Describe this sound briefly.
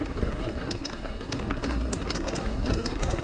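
Mountain bike rolling fast over a dirt trail: steady tyre noise and low wind rumble on the mic, with frequent small clicks and rattles from the bike over the bumps.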